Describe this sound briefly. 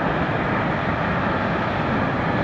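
Train crossing a high railway bridge, heard as a steady rumble and hiss.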